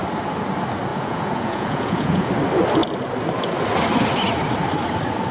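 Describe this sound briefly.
Steady rushing wind on the microphone of a camera mounted on a hang glider's wing in flight, cutting in abruptly a moment in.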